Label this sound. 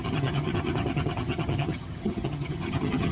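colored pencil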